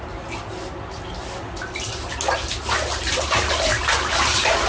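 A Shiba Inu paddling its front legs in a bathtub of water, making irregular splashes that start about two seconds in and grow louder and quicker.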